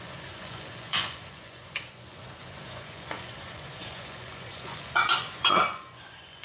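A wooden spatula stirs vegetable strips through a sauce in a frying pan while the sauce sizzles steadily. The spatula knocks against the pan a few times: once about half a second in, and twice, loudest, about half a second apart near the end.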